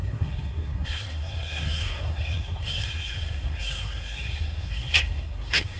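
Animal calls: high, chirping cries repeated several times over a few seconds, then two sharp clicks about half a second apart. A steady low rumble runs underneath.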